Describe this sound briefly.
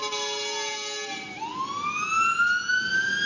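A fire engine's diesel engine runs and grows louder as the truck pulls away.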